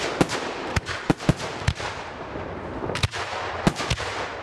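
Aerial fireworks display: a rapid, irregular string of sharp bangs from bursting shells over continuous crackling.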